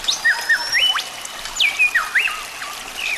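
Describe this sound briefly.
Birds chirping along a bush river.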